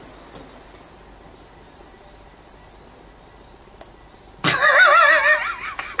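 Crickets trilling steadily and faintly. Near the end a loud voice comes in, holding a wavering, vibrato note.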